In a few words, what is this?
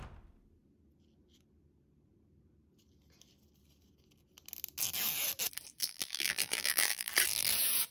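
plastic wrap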